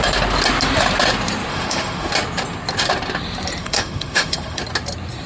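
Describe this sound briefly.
Folding metal pot-support arms of a Coleman single-burner gas stove being swung open by hand, giving irregular light metallic clicks and ticks.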